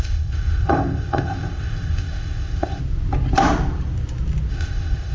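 Light clicks and taps of DDR4 RAM sticks being handled and lined up over a motherboard's memory slots, with one sharper click about three and a half seconds in, over a faint low hum.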